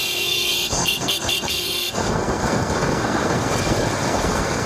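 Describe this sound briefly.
Loud, steady rushing noise of wind on the microphone and a motorcycle running at speed alongside racing bullock carts.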